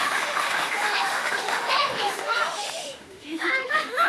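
A group of children cheering, squealing and chattering all at once, with some hand-clapping. The noise dies down about three seconds in, and a few voices start again near the end.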